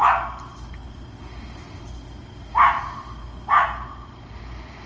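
A dog barking: three short barks, the last two less than a second apart.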